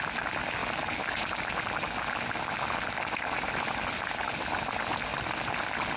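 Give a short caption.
Duck meat boiling hard in a clay pot over a wood fire.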